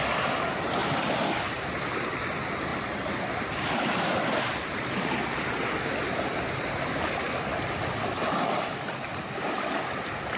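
Small waves lapping and washing up a sandy beach at the water's edge, in a few surges, the loudest about three and a half seconds in.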